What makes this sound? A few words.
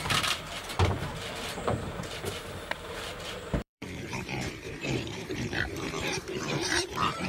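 pig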